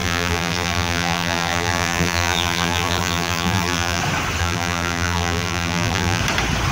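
Steady rushing of floodwater flowing across a road.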